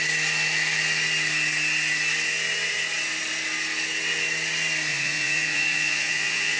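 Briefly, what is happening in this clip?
Night Hunter mini twin-rotor RC helicopter flying: its small electric motors give a steady high-pitched whine over a lower rotor hum that shifts a little in pitch.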